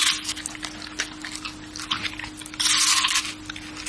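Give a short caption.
A dog sniffing at a piece of food held in fingers.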